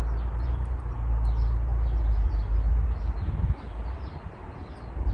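Small birds singing, with short high chirping notes repeating several times a second. Under them is a low rumble that eases off a little before three and a half seconds in.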